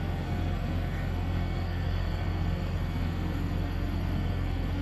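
Daikin mini-split outdoor unit running: a steady rush of the condenser fan over a low, even hum.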